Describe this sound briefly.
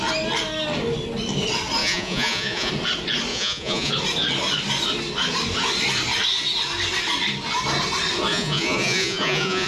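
Piglets squealing loudly and repeatedly as they are caught and held for treatment.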